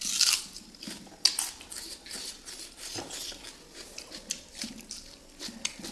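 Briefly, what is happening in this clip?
A person chewing a mouthful of rice and beef innards close to the microphone: a continuous run of wet smacking and clicking mouth sounds, with a few sharper clicks here and there.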